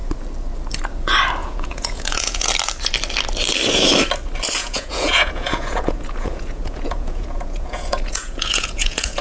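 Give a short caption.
Close-up chewing and crunching of crab: the shell of a crab leg cracks under the teeth, and the body is pulled apart and chewed, with many sharp clicks and cracks throughout.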